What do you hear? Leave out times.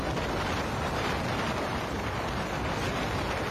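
Strong wind buffeting the microphone in a loud, steady rumble, mixed with the noise of the sea.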